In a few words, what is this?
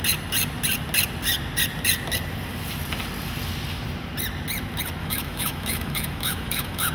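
scratching tool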